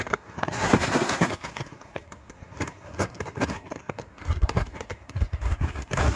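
Wind buffeting the microphone in irregular low gusts, with crackling and clicking handling noise.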